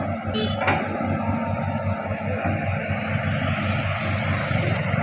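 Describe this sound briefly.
Hitachi hydraulic excavator's diesel engine running steadily while it works.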